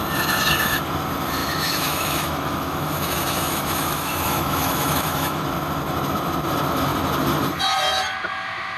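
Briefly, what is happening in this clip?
Bandsaw running and cutting through a thick block of timber, a steady mechanical noise with a constant high tone.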